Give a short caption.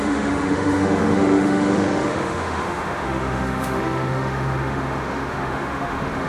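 Jet engine noise from a Boeing 787 on approach with landing gear down, passing overhead and moving away: a steady rumble with several whining tones that slide slowly in pitch.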